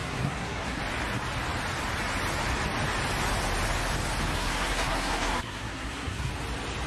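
Wind buffeting the microphone over steady street traffic noise, an even rushing hiss; the sound changes abruptly about five and a half seconds in.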